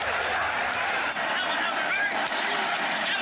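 Football game ambience from the field: a steady wash of background noise with faint, distant voices calling out.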